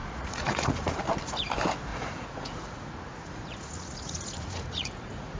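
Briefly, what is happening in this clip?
Coolant, mostly tap water, draining from the Mazda Bongo's cooling system in a thin stream and splashing steadily into a puddle on tarmac.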